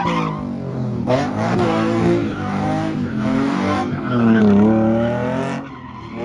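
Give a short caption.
BMW E46 3 Series doing donuts: the engine revs up and falls back over and over while the rear tires squeal and skid.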